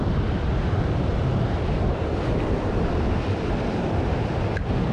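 Ocean surf breaking and washing over a rocky reef shoreline, a steady rushing wash, with wind rumbling on the microphone.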